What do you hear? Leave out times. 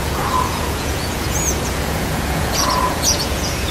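A sanhaço tanager (Thraupis) singing.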